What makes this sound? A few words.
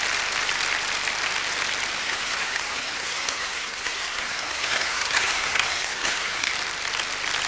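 audience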